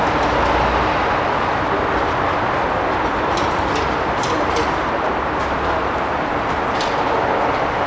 Ленинский пр-т., Москва, Россия - Ordzhonikidze street
The beginning of Ordzhonikidze street. You can hear cars passing through puddles, snow melting, and water dripping from the roofs. Warm winter.
Центральный федеральный округ, Россия, 29 January 2020, 22:02